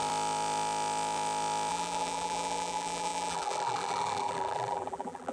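Brushed DC motor driving a second DC motor used as a dynamo, running with a steady hum-like whine. About three and a half seconds in its regulator is turned down and the pair spins down, the whine falling in pitch and fading.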